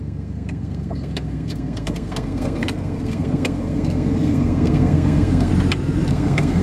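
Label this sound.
truck engine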